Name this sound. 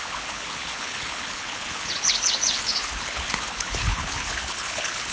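creek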